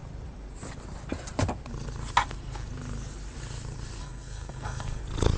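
Tabby cat purring faintly as a low, steady rumble, with a few faint clicks.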